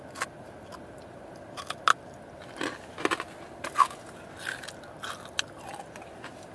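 A person biting into and chewing a chocolate with a crunchy malt-ball centre, close to the microphone: a dozen or so short, sharp crunches spread over several seconds.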